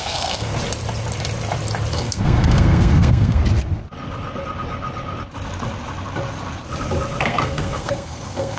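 Chicken wings deep-frying in a pot of hot oil with a steady sizzle, which breaks off abruptly about four seconds in and leaves a quieter stretch.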